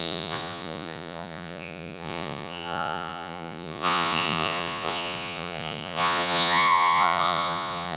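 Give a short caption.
Badminton rally in a large indoor hall: racket strings hitting the shuttlecock again and again, with players' footwork thudding on the court and voices calling out.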